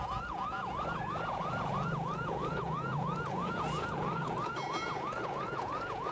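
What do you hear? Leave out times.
Emergency-vehicle siren in yelp mode: a rising wind-up tone.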